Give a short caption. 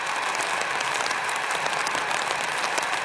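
Rain falling steadily: a dense, even patter of many small drops.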